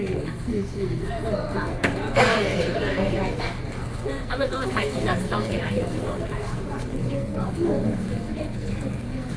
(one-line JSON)
{"title": "National Changhua Senior High School - in the auditorium", "date": "2014-01-05 14:20:00", "description": "In the school auditorium hall, Elementary school students and teachers, Zoom H4n+ Soundman OKM II, Best with Headphone( SoundMap20140105- 1 )", "latitude": "24.07", "longitude": "120.55", "altitude": "38", "timezone": "Asia/Taipei"}